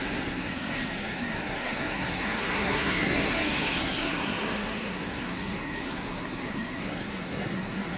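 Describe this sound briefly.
Road vehicle noise that swells and fades several times, without a clear steady engine note.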